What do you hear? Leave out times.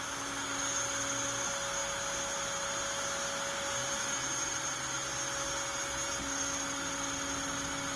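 LongMill CNC router milling wood with an eighth-inch end mill on an area-clearance pass: a faint, steady spindle hum.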